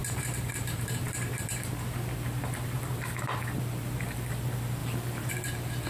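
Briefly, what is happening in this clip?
Toy poodle eating from a food bowl: faint chewing and clicking of food and bowl.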